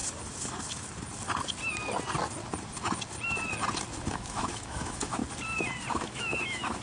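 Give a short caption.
Hoofbeats of a ridden Thoroughbred horse on a grass field.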